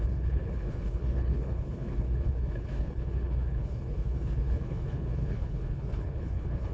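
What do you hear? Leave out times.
Volvo B7TL double-decker bus under way, heard from inside on the upper deck: its six-cylinder diesel engine and ZF Ecomat automatic gearbox running over a heavy low rumble.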